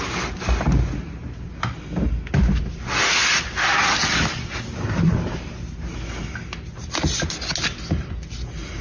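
Handling noise as a solar input cable and its connector are worked into place by hand: two spells of rustling, one near the start and one about three seconds in, and a few light knocks and clunks.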